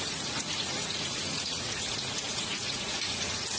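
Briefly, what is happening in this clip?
Coated chicken pieces shallow-frying in hot oil in a pan: a steady sizzle with dense crackling.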